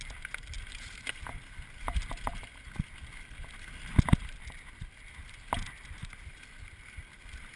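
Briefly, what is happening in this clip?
Mountain bike ridden over a rough dirt trail: a continuous low rumble of tyres and wind on the microphone, broken by frequent knocks and rattles as the bike jolts over bumps.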